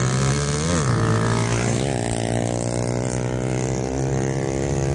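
Two racing motorcycles at full throttle on a dirt straight. Their engine pitch rises and drops back about a second in and again at about two seconds as they go by, then settles into a steady drone.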